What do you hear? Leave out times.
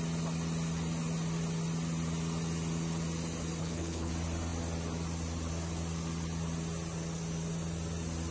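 Cessna 152's four-cylinder Lycoming O-235 engine and propeller running steadily in flight, heard inside the cabin as a constant low drone with a hiss over it.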